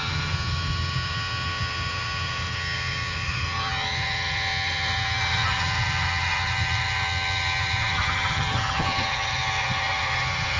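Electric hair clipper switched on with a sudden start, then running with a steady buzz as it is pushed through a long, thick beard.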